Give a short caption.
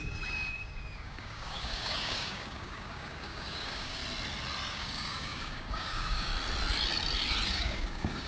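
Electric RC car driving over concrete, picked up by a camera mounted on the car: a continuous low rumble of tyres and vibration.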